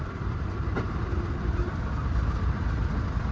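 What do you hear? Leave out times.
Running noise of a JR West 223 series 2000 electric multiple unit heard from the driver's cab: a steady rumble of wheels on rail with a faint motor whine.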